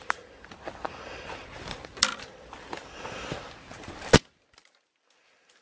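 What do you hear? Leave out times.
Forcing a way through dense, overgrown undergrowth: leaves and branches rustling and scraping, with frequent sharp snaps and crackles of twigs.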